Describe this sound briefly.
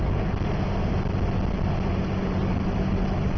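Inside a moving car's cabin: steady engine drone under a continuous rush of tyres on the snowy highway.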